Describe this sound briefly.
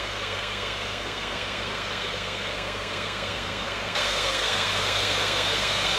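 Acer Triton 500 gaming laptop's cooling fans.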